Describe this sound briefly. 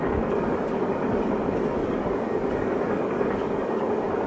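Freight train cars rolling past at a distance: a steady rumble of steel wheels on rail, slowly fading, with a few faint clicks.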